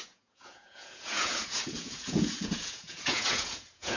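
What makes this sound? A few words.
blanket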